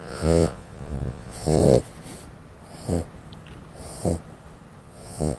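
Sleeping puppy snoring and snorting softly, five short breaths about a second apart.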